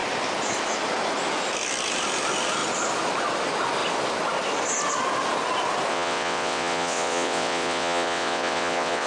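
Steady outdoor background noise with a brief rustle about one and a half seconds in, the loudest moment, and a few short high-pitched chirps scattered through.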